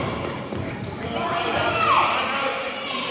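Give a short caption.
Basketball being dribbled on a hardwood gym floor during play.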